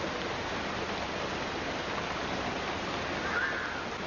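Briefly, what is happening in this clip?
Heavy rain falling steadily on trees and a wet veranda floor.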